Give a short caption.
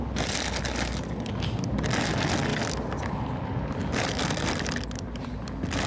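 Plastic cracker packet crinkling in irregular bursts as crackers are taken out of it by hand.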